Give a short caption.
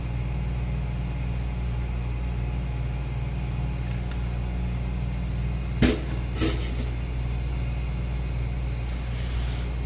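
Steady low hum and rumble of commercial kitchen equipment running.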